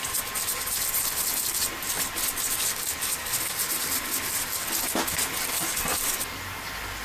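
Paintbrush scrubbing and dabbing oil into carved wood: a quick, uneven run of small scratchy bristle strokes that stops about six and a half seconds in.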